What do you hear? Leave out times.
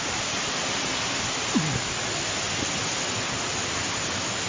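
Steady rushing of a waterfall pouring into a rock pool.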